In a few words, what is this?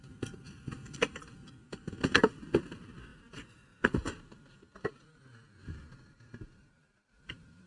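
clicks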